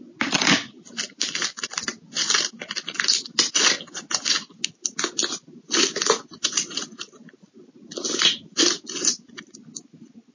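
Fluffy blue slime being squeezed and pulled by hand, giving off irregular crackling pops in short bursts with brief quiet gaps; the sharpest pop comes about half a second in.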